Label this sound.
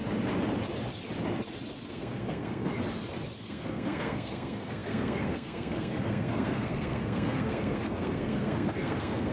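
freight train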